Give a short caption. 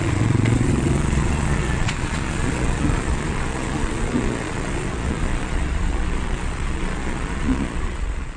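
Steady low rumble of a car driving through floodwater, heard from inside the cabin with water noise over it.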